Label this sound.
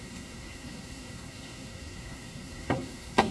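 hammer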